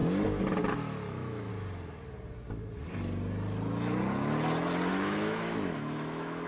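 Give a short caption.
Sports car engine revving: two quick blips that rise and fall back.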